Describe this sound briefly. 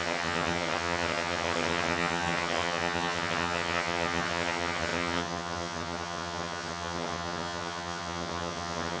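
Rushing water of a rocky bush river and its small cascade, a steady rush.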